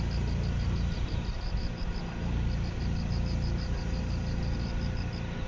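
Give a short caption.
Crickets chirping in a quick, even rhythm, with short pauses, over a steady low rumble.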